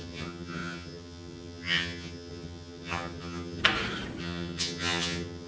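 A man breathing hard through a set of pull-ups: a series of short, sharp exhales and sniffs, roughly one a second from about one and a half seconds in, over a steady low rumble. He is working near exhaustion on his seventh round of sets.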